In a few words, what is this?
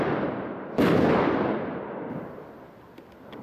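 fireworks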